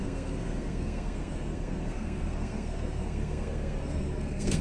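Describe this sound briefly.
Scania CityWide 12LF CNG city bus driving at speed, heard from inside the passenger cabin: a steady low rumble of engine and road with faint whines that drift in pitch. Three brief sharp knocks or rattles stand out.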